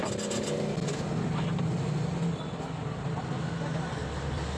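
A motor vehicle engine idling steadily close by, a low hum, with a deeper rumble joining about four seconds in.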